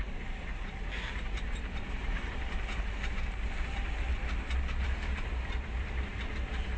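Steady low engine rumble and road noise heard from inside the cabin of an intercity bus under way, with scattered light ticks and rattles, a little louder midway.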